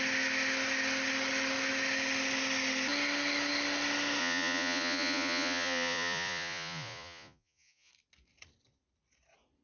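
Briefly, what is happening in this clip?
Cordless drill spinning a wooden mast dowel against hand-held 80-grit sandpaper to taper it: a steady motor whine with sanding hiss.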